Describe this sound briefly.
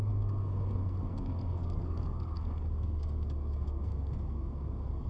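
Honda Civic's engine and road noise heard from inside the cabin, the engine note dropping as the car slows.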